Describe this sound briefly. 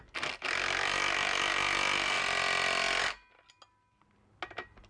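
Cordless impact wrench driving the bolts of a driveshaft center support bearing.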